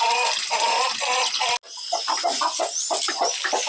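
Chickens clucking in short, repeated calls, about three a second. The sound breaks off abruptly just under two seconds in and comes back as denser, quicker clucking from several birds.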